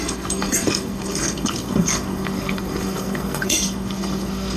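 Metal forks clinking and scraping on ceramic dinner plates, a few separate clicks with a brief metallic ring, over a steady low hum.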